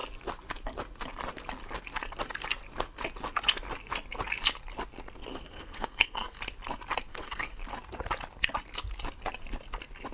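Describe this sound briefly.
Close-miked chewing of cooked sea snail meat: a dense run of wet, crunchy bites and mouth smacks.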